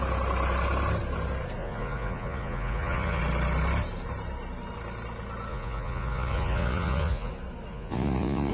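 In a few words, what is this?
tractor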